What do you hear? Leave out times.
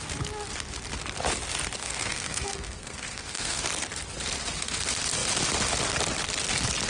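Close rustling and crunching of dry leaf litter and grass, swelling and fading several times as a hand works among porcini mushrooms to pick them.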